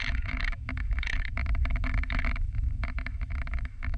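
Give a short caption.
Sled gliding over a packed snow trail: a steady low rumble from the runners with frequent clicks and knocks as the sled rattles over bumps.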